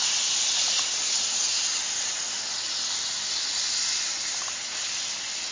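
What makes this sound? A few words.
steam locomotive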